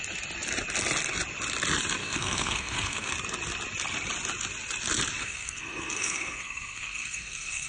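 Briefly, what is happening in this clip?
Aluminium foil crinkling and rustling as it is handled and folded, in irregular crackles.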